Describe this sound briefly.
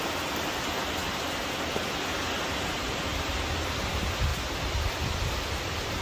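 Steady outdoor rushing noise.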